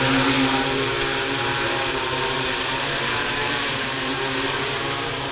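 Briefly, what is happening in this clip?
Yuneec Q500 quadcopter's propellers and motors humming steadily as it lifts off and hovers close by.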